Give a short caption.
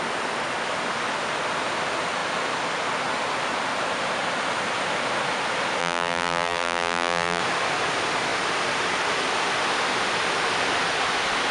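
Small shallow river running over stones.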